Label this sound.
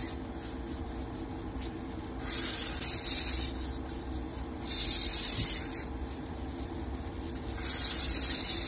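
marker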